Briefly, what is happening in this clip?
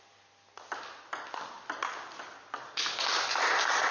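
Celluloid-type table tennis ball clicking off paddles and table: a few scattered bounces, a pause.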